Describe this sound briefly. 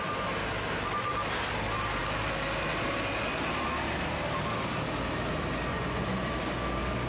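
Heavy diesel trucks drive past with their engines running, amid general road traffic noise.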